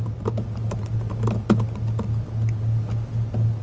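Typing on a computer keyboard: a run of quiet, irregular key clicks over a low steady hum.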